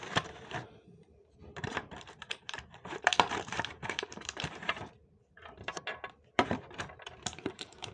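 Hands handling earbud packaging and the power-bank charging case: a quick run of small clicks, taps and crinkles, in three stretches with short pauses between them.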